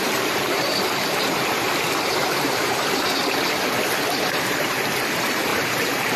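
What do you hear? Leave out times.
Steady rush of flowing creek water.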